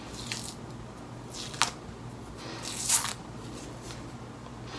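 Peel-off face mask being pulled off the skin: faint short tearing sounds, three of them, about half a second, two seconds and three seconds in.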